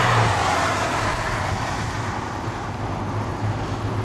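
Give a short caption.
Sports cars passing at motorway speed, with engine notes and tyre and wind roar.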